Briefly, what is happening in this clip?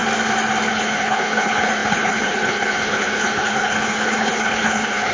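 Yamamoto Electric KITCHEN PRO FP31 food processor's motor starting up and running steadily with a whine, spinning its citrus-juicer reamer.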